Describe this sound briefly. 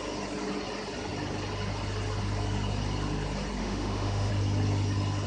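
Steady machinery drone of power-station steam turbine-generator sets running.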